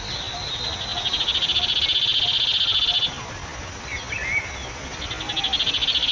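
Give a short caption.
Common iora (Aegithina tiphia) singing.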